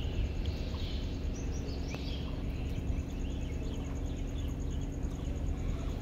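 ALCO diesel-electric locomotive engine running in the distance, a steady low hum, with faint bird chirps above it.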